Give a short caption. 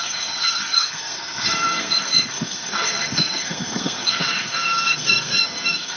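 CNC router spindle running at high speed while its bit cuts into wood, a continuous high-pitched whine with tones that pulse on and off as the cutter moves through the carving.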